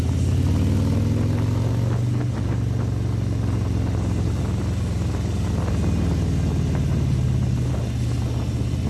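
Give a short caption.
Motorcycle engine running under way, its low note rising and falling several times with the throttle.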